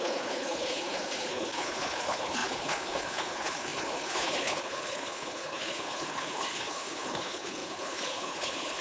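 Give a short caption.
Hawker-stall cooking clatter: many quick clanks and clinks of metal utensils over a steady loud rushing noise.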